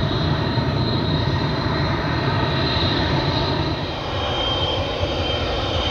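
MiG-21 Bison fighter's R-25 turbojet engine running at taxi power: a steady rush over a low rumble, with a thin high whine that shifts in pitch near the end.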